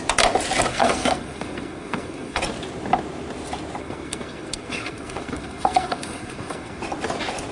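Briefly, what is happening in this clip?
Hand tools clicking, tapping and clinking against a hose clamp and metal engine parts as a coolant hose clamp is worked loose and the hose twisted off the thermostat housing. The clicks come irregularly.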